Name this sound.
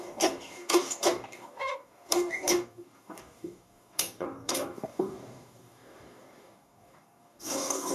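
water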